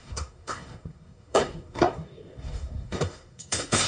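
Metal roti tongs clinking and knocking against the gas stove's burner grate and utensils as a roti is puffed on the open flame and lifted off: about eight sharp metallic clicks, the loudest near the end, over a low steady hum.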